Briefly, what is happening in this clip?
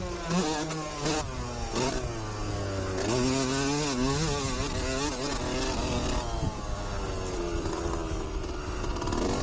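2003 Yamaha YZ125's single-cylinder two-stroke engine revving up and falling off again and again as the bike is ridden along a dirt trail.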